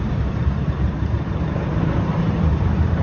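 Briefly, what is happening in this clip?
A vehicle engine running steadily with a low drone, over street traffic noise.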